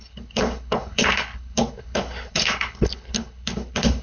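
Small brass contacts being pried out of a plastic motor contactor with a screwdriver and dropped onto the bench mat: a string of sharp clicks and light metallic clinks.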